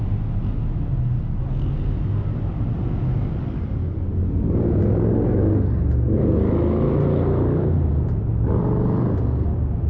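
Road traffic: a steady low rumble of engines, with vehicles passing close in three swells in the second half.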